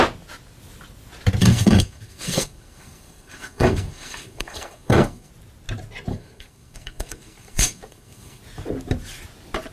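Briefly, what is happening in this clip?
A DeWalt cordless jigsaw and its battery pack being handled on a wooden work table: a string of separate, irregular knocks and thunks as the tools are set down and swapped.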